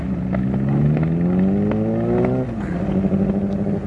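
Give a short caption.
Motorcycle engines accelerating as the bikes ride off.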